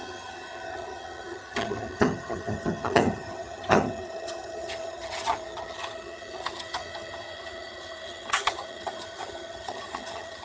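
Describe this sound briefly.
Film roll being loaded into an open thermal film imagesetter: irregular knocks, clicks and rattles of handling inside the machine over its steady hum.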